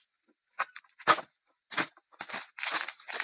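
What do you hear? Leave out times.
Sharp chops and cracks of a pole-mounted dodos (chisel harvesting blade) striking frond bases high on a tall oil palm.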